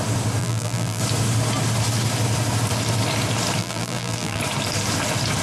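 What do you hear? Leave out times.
Batter-coated eggplant slices deep-frying in oil in a pan: a steady sizzle with scattered crackles and pops.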